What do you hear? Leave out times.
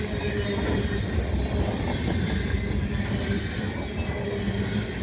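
Covered grain hopper cars of a freight train rolling past, a steady noise of steel wheels on rail.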